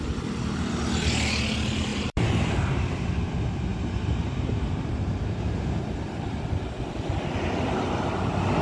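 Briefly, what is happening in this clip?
Road traffic.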